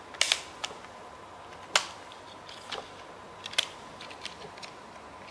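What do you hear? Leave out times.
Zoom H4 handheld recorder being handled for a battery change: a handful of short sharp plastic clicks and taps, irregularly spaced, as its casing and battery cover are worked.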